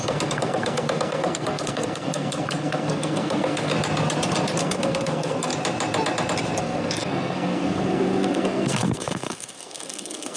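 Metal lathe running, with a rapid, regular ticking as it machines the splined end of a truck's crown-wheel pinion shaft. About eight and a half seconds in, electric arc welding strikes with a sharp crack and goes on as a steady crackling hiss.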